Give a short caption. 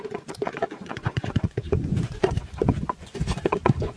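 Rapid, irregular knocking of a rod pestle pounding down inside a ceramic pot, mixed with machete chops into a coconut.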